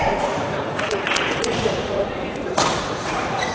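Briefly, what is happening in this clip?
Large sports-hall ambience during a break in play: a background murmur of voices, with scattered sharp clicks and knocks of shuttlecock hits and footwork from play on neighbouring badminton courts.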